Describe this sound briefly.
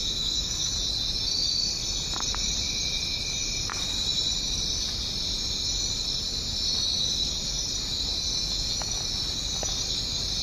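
Steady chorus of night insects such as crickets trilling.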